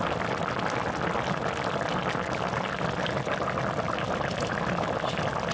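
Soy-sauce braised chicken stew boiling hard in a pot: a steady bubbling with many small pops.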